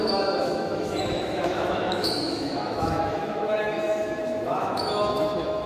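A basketball bouncing on a gym floor during a game, in a large echoing hall, with players' voices.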